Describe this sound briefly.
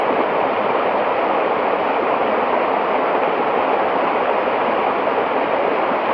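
Small forest waterfall: a steady, unbroken rush of falling and splashing water.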